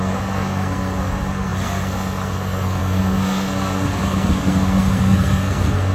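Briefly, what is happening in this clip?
Diesel engine and hydraulics of a long-reach excavator dredging from a pontoon.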